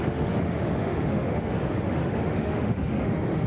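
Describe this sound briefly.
Steady wind buffeting the microphone of a camera on a moving motorbike, a loud even rush with no breaks.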